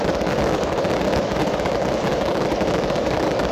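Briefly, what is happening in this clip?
Consumer (category 2) fireworks finale.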